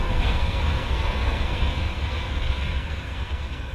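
Wind rushing over the microphone and a small motorcycle's engine running at cruising speed, a steady noise heaviest in the low end, fading out near the end.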